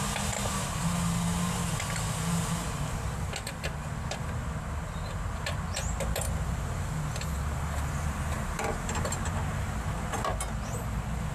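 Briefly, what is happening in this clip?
Mitsubishi Montero engine idling steadily under the open hood, with scattered sharp clicks over the idle.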